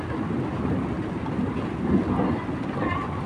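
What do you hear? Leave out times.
Low rolling rumble of thunder from a thunderstorm, with wind buffeting the microphone.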